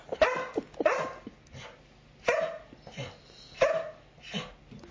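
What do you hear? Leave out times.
A dog barking to beg.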